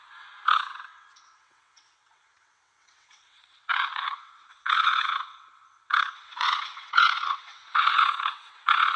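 Great egrets giving rough, croaking calls: one call, a quiet gap of about three seconds, then a rapid run of calls spaced about half a second to a second apart.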